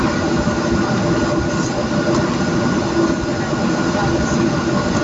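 Steady cabin rumble of a Boeing 737-700 rolling slowly on the ground, its CFM56 jet engines running with a constant hum and the wheels rumbling over the pavement.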